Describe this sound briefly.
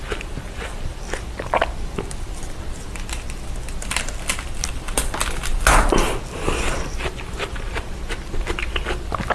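Close-miked eating of fresh watermelon: crunchy, juicy bites into the red flesh and chewing.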